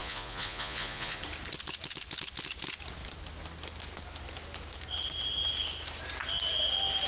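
Airsoft gunfire: sharp cracks and pops, with a rapid flurry of about a dozen shots around two seconds in. Then a referee's whistle blows twice, a short blast and then a longer one near the end, signalling that the game is over.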